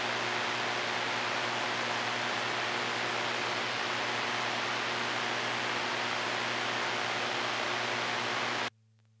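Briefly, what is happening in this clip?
CB radio receiver static with no station on the channel: a steady rush of hiss over a low hum.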